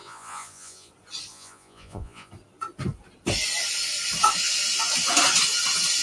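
A few light knocks, then a kitchen tap is turned on about three seconds in and water runs steadily for about three seconds before being shut off.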